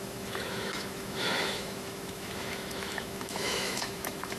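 Rubbing alcohol squirted from a plastic squeeze bottle onto metal lathe-chuck jaws and parts in a steel pan: two faint, short hissing squirts with a few light clicks.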